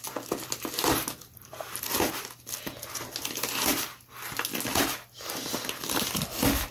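Plastic shipping mailer being crinkled and torn open by hand: bursts of crinkling with several sharp crackles about a second apart.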